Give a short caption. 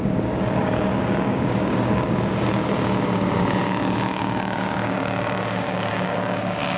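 Go-fast offshore powerboats passing at speed, their big engines running hard with a steady drone of engine tones as one boat after another goes by.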